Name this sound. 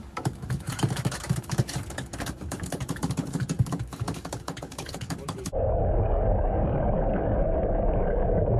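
underwater water noise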